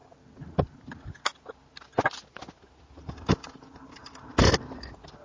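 Scattered clicks and knocks of hands handling and fitting parts of a metal microscope stand, with a louder knock about four and a half seconds in.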